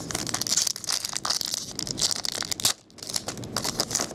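Foil trading-card pack wrapper crinkling as it is handled and torn open, with a short pause about two and a half seconds in.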